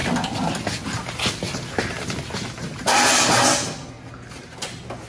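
Handling noise of a snow bike being moved into place on a shop floor: scattered knocks and clicks, with one loud rush of noise lasting under a second a little past the middle.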